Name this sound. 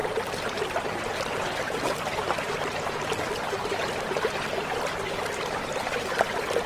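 river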